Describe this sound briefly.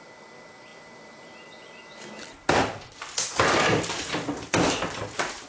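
Kitchen cabinets being ripped out by hand.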